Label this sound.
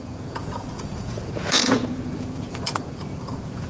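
slack adjuster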